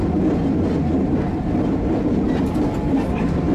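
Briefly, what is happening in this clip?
Tosaden streetcar running on its tracks, heard from inside the car: a steady rumble of wheels and traction motor.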